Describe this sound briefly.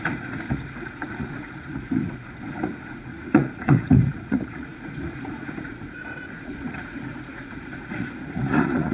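Wind buffeting the microphone and water rushing along the hull of a Farr 280 racing sailboat under sail.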